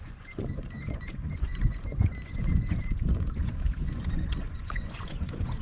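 Water slapping and sloshing against a kayak hull in choppy, windy conditions, with irregular small knocks and splashes.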